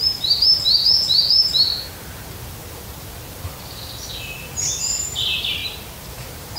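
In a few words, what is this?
songbird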